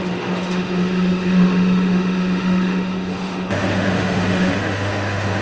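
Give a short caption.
Eudora Supernova 1002 front-loading washing machine in its main wash, its drum turning a large wet load.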